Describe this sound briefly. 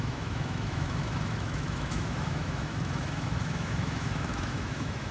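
Steady low background rumble of distant road traffic.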